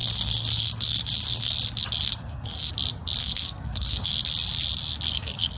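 Dense chorus of insects, a continuous shrill high-pitched hiss with brief dips, over a low steady rumble.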